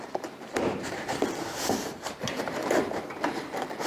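Stiff brown paper template crinkling and rustling under the hands as it is pressed and smoothed into shape, with a sharp crackle about a second in.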